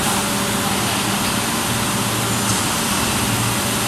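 Steady mechanical hum and hiss of running plastic injection moulding machinery, with a few constant low tones and no distinct strokes or clanks.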